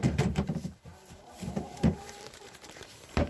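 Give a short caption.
Bumps, scuffs and rustling from a handheld phone being jostled against the dog's fur.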